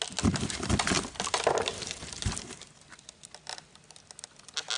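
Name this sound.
doorbell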